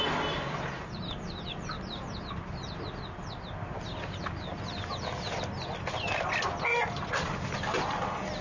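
Chickens calling: a steady run of short, high, falling peeps, several a second, with a few louder clucks about six and a half to seven and a half seconds in.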